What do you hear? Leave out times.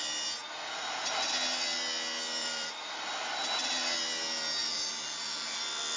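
Electric angle grinder spinning down with a long, steadily falling whine.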